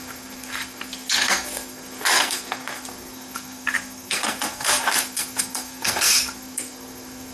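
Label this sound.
handling clatter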